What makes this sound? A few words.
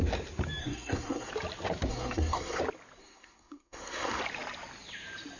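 kayak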